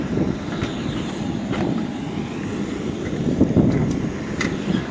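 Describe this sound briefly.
Steady aircraft noise on an airport apron, a low rumble with a faint high whine, with wind on the microphone and a few short clicks.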